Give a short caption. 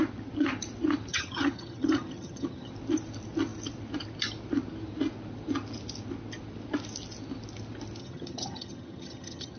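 A person chewing food close to the microphone.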